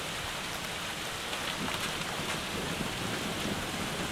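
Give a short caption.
Hail and heavy rain coming down hard: a steady dense hiss with scattered sharp ticks of hailstones striking.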